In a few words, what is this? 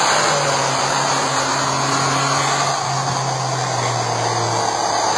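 car engine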